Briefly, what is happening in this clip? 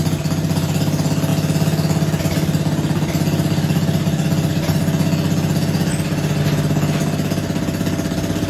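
Kohler K301 single-cylinder engine running on a test stand without a muffler, a steady open exhaust note.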